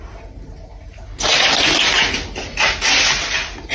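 About one and a half seconds in, a burst of rapid rustling and scratching, with fine quick ticks, starts up, runs for about two seconds and fades.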